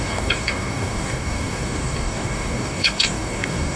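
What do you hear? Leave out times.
Water pouring and trickling off the ceramic leaf spout of a pet drinking fountain into its water-filled bowl, a steady stream sound with scattered sharp clicks.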